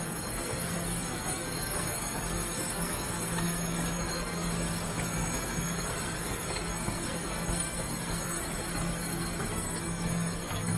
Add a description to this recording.
From the station platform to the station hall exit direction, Binaural recordings, Sony PCM D50 + Soundman OKM II